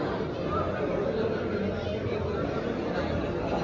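Crowd chatter: many people talking at once in a large hall, overlapping voices with no single clear speaker.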